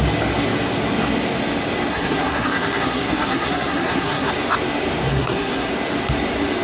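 Graphite pencil scratching in strokes across drawing paper while shading a sketch, with a soft thump just at the start and a few light ticks later on.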